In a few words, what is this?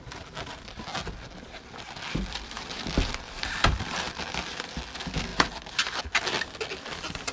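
balloon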